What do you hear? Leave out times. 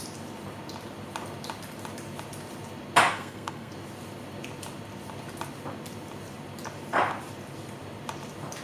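Gloved hand mixing a yogurt and tandoori masala marinade in a stainless steel bowl: soft wet squishing with small clicks.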